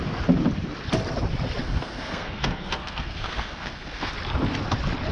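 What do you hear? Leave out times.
Wind buffeting the microphone over water rushing past the hulls of a Taipan 5.7 catamaran under sail.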